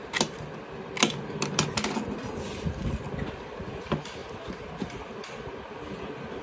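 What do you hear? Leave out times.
Clear plastic protector sheet being peeled from its backing and pressed onto a cricket bat's blade by hand: scattered sharp crackles and clicks of the film, about fifteen at irregular intervals, over a steady background hum.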